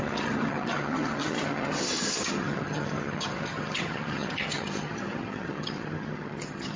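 Close-up eating sounds: pancit miki noodles slurped and chewed, with wet mouth noises and one louder slurp about one and a half seconds in. A few small clicks follow.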